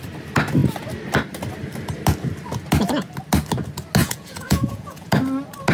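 A blade chopping crosswise through a spit-roasted whole pig: about ten sharp blows in a steady rhythm, roughly two-thirds of a second apart.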